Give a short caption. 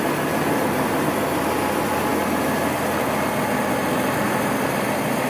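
A 2009 Massey Ferguson 6485 tractor's six-cylinder diesel engine idling steadily.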